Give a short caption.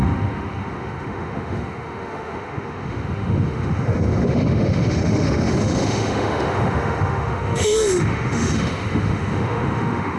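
Passing road traffic, a low rumble that swells and fades as vehicles go by, with wind buffeting the phone's microphone.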